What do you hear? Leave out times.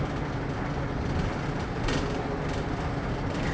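Cabin sound of a LAZ-695T on the move.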